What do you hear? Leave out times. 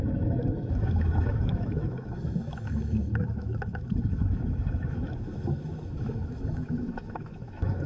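Scuba divers breathing through regulators underwater.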